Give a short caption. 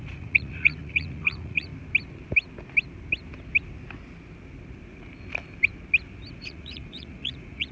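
Newly hatched chicks peeping.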